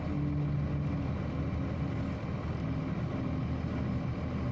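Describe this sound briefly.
The Cummins ISC diesel engine of a 1999 Nova Bus RTS transit bus running, heard from on board, its pitch stepping up and down as the bus drives.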